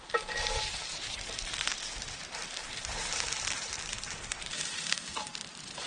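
Chicken schnitzel sizzling in hot oil in a cast-iron frying pan, a steady frying hiss.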